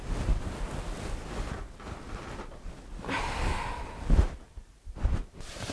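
Duvet and bedding rustling as a person shifts and turns in bed, with a few soft thumps of movement on the mattress and a breathy exhale about three and a half seconds in.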